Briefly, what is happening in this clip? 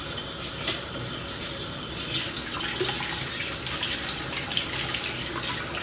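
Water running from a kitchen tap: a faint steady hiss with a few light clicks.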